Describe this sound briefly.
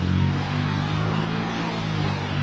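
Suzuki Jimny's engine revving under load as it crawls over streambed boulders.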